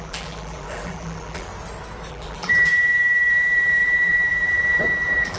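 A single steady high-pitched beep lasting about three seconds, starting about two and a half seconds in: the door-closing warning tone of a Docklands Light Railway train at a station stop.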